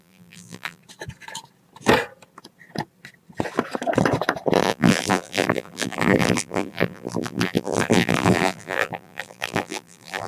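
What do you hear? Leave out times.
A kitten's fur rubbing and brushing right against the webcam.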